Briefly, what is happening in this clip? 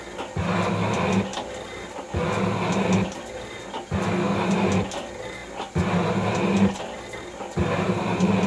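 Metal shaper ram stroking back and forth.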